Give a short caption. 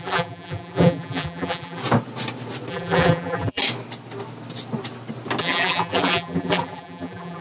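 Irregular sharp clicks and light metallic clatters from small soldering tools and wire being handled and set down around a circuit board.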